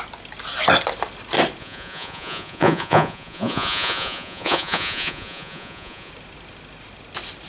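Craft-desk handling: a plastic ink pad case clicking and being set down in a few sharp taps, then cardstock and paper sliding and rustling across a gridded mat.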